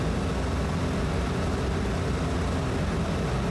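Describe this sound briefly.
Zenith CH750 light aircraft's piston engine and propeller running steadily in flight, a constant drone with a rush of wind noise over it, heard from inside the cockpit.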